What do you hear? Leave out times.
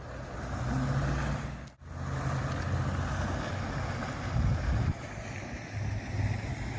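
Steady outdoor noise with a low wind rumble on the phone's microphone and a rushing hiss.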